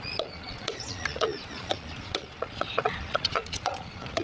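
Metal masher mashing boiled potatoes in a metal pot, knocking against the bottom and sides in sharp, irregular taps, about two or three a second.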